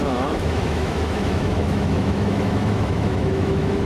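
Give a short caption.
Mercedes-Benz O407 bus's rear-mounted six-cylinder diesel engine running steadily under way, heard from inside the passenger cabin over road noise.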